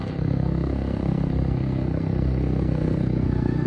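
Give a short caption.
A motor vehicle's engine running close by, a steady low rumble that grows gradually louder.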